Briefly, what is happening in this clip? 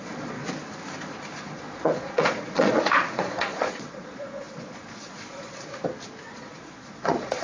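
Month-old bully puppies scuffling and playing on pee pads, knocking about an empty plastic bottle. There are two bursts of clicks and taps.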